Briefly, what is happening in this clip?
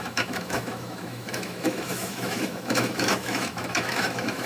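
Hand-cranked 3D-printed plastic gear train running.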